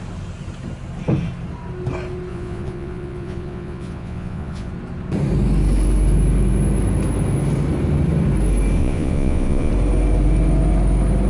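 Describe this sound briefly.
City bus running, heard from inside the passenger cabin. A few knocks over steady engine and road noise.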